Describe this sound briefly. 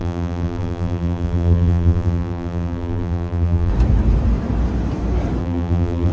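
Steady city street traffic: buses and cars passing on a multi-lane road, a continuous low rumble.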